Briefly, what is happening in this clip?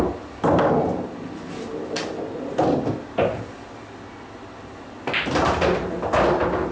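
About a dozen dull knocks and thumps, spread irregularly.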